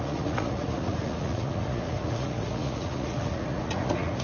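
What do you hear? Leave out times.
A knife scraping lightly across toasted bread as it spreads a creamy sauce, in short irregular strokes, over a steady low hum.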